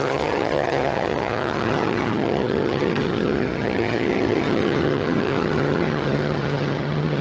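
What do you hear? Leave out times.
Engines of three speedway racing quads running hard around a dirt oval, a continuous loud drone whose pitch rises and falls again and again as the riders accelerate and back off.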